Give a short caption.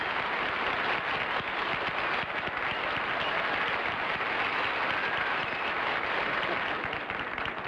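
Studio audience applauding, long and steady: the prolonged applause that greets the mystery challengers.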